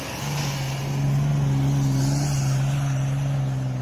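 Toyota FJ Cruiser's 4.0-litre V6 held at high revs at a steady pitch as it drives through deep snow with its wheels spinning and throwing snow.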